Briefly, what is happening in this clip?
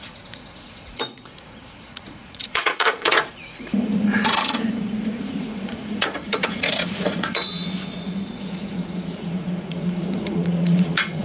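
A socket ratchet clicking in short runs and metal tools clinking as rusted spindle-assembly bolts on a riding-mower deck are worked.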